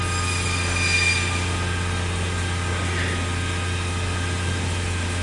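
Steady low machine hum, with faint high whining tones over it and a brief louder high squeal about a second in.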